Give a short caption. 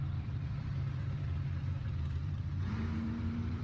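Monster truck engine running loud at a steady note.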